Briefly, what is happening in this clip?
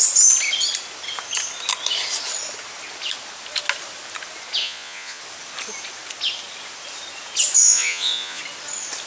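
Birds chirping over a quiet outdoor background, with scattered sharp clicks and taps of a metal spoon against a coconut-shell bowl and a metal tray.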